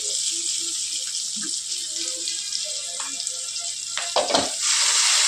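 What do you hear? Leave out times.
Onions sizzling in hot oil in an aluminium kadai for a tempering, a steel ladle stirring and scraping.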